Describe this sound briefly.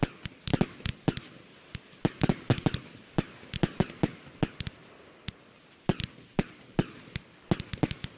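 Nydia 16-shot consumer fireworks battery firing.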